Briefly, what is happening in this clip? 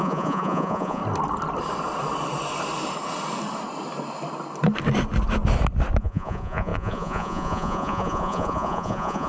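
Scuba diver breathing through a regulator, heard underwater through the camera.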